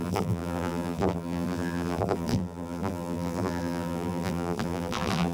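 A series of short, sharp plastic clicks and taps, about six, from handling the car door trim panel's plastic clips and wiring connectors by hand, over a steady low hum.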